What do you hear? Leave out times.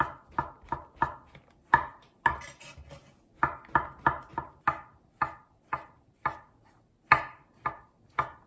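Chef's knife slicing king oyster mushrooms on an end-grain wooden cutting board.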